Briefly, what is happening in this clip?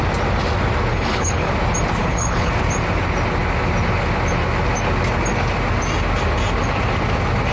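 Engine drone and road noise heard from inside a moving bus, steady throughout.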